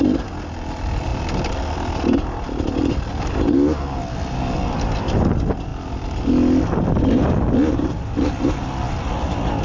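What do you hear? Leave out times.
Beta 300 RR two-stroke enduro motorcycle being ridden on a dirt trail, the engine rising and falling with repeated short bursts of throttle.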